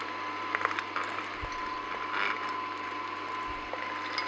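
Angel twin-gear juicer running, its stainless steel gears grinding peanuts into peanut butter through the blank sieve: a steady machine hum, with a few sharp clicks about a second in and a short crackle near the middle.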